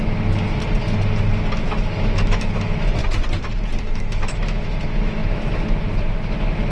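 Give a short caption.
John Deere 410R self-propelled sprayer running steadily across a field: a continuous engine drone under loud, rough, crackling rumble.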